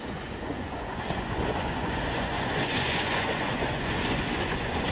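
Mahindra Bolero SUV driving through a shallow stream over river stones: water splashing around the tyres and stones crunching, over the engine's noise, growing louder as it comes closer.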